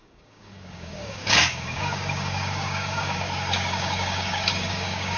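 Diesel engine of a backhoe loader running steadily as it clears demolished shacks, fading in after a second of near silence, with one short loud burst of noise about one and a half seconds in.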